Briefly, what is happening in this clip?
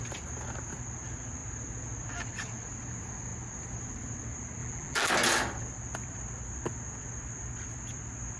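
Sharp clatters of scrap copper pipe being handled.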